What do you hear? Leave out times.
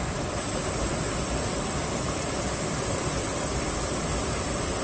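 Mountain stream rushing, a steady, unbroken sound of running water.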